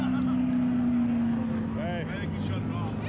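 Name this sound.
race car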